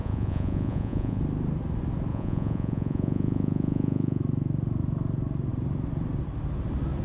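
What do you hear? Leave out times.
Honda scooter's small single-cylinder engine running at low riding speed, with steady road and traffic noise.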